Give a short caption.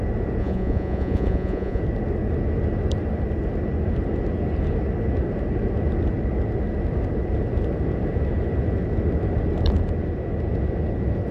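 Steady road and tyre noise with engine hum inside a car's cabin at highway speed.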